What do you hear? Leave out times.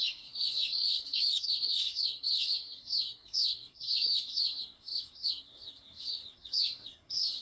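Black Australorp chicks peeping continuously.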